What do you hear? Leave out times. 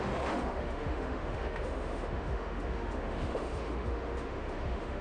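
River water rushing steadily, with a deep rumble and a few brief louder swells of water noise.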